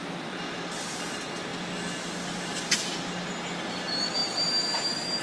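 Bilevel passenger train rolling slowly past, its wheels squealing in thin high tones from about four seconds in. There is a single sharp clank about three seconds in.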